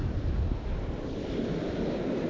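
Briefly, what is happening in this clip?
Ocean surf breaking and washing up a sandy beach, with wind buffeting the microphone in a steady low rumble.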